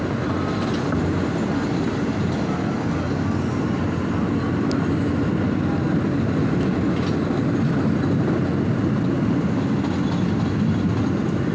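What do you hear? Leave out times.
R160 subway train running at speed, heard from inside the car: a steady rumble of wheels on rail, with another subway train running close alongside.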